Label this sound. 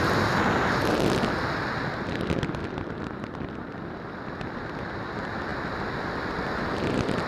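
wind noise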